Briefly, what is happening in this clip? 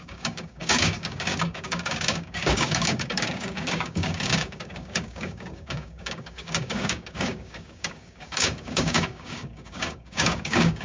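Old wiring being dragged out through a boat's wiring chaseway: irregular rustling and scraping with many sharp clicks and knocks as the wires rub and catch.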